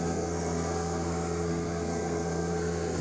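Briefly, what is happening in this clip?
John Deere 1025R compact tractor's three-cylinder diesel engine running steadily while the tractor drives along, heard from the driver's seat.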